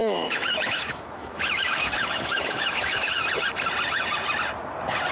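A short falling cry, then a fishing reel buzzing in two stretches, a brief one and then one about three seconds long, as a hooked fish is fought on the line.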